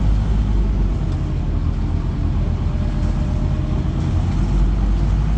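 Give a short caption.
Scania OmniCity city bus heard from inside its passenger cabin while driving: a steady low engine and road rumble that swells louder a few times, with a faint whine gliding up and down in pitch.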